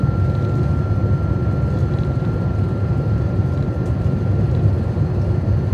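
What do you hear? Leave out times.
Passenger train.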